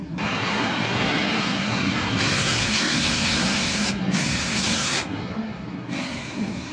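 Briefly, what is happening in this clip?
Spray adhesive hissing out of the can in long sprays.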